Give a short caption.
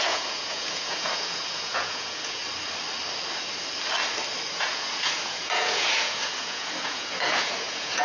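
Wooden spatula scraping and knocking against a frying pan as pizza dough is lifted to check its underside.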